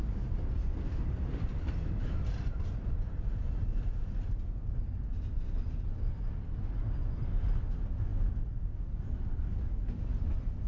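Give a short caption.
Double-stack container well cars of a CSX intermodal freight train rolling past at close range. Their steel wheels on the rails make a steady, loud, low rumble.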